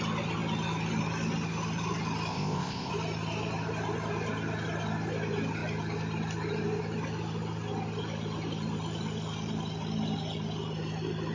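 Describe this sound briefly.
Diesel engines of a John Deere 5045D and a Massey Ferguson 246 4wd tractor running steadily while pulling rotary tillers through wet paddy mud, with a constant low engine hum that slowly fades.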